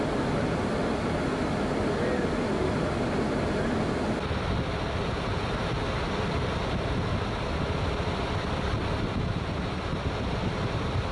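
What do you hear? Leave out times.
Steady rushing noise on a Boeing 787 flight deck in flight, from air streaming past the cockpit and the air conditioning.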